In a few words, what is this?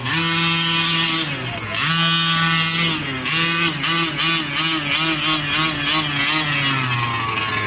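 RC car engine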